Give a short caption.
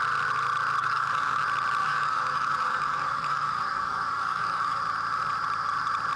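Motorcycle running at a steady cruising speed, heard through the dashcam's own microphone: an even engine drone mixed with wind rush, with no change in pitch.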